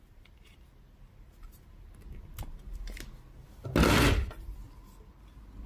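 Glue-lined heat-shrink tubing being snipped to length: one sharp cut about three and a half seconds in, with faint handling rustles and light clicks before it.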